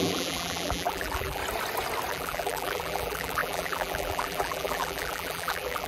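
Running water, a steady rushing like a stream or small waterfall, with many small scattered ticks through it.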